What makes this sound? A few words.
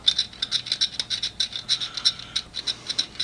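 dental pick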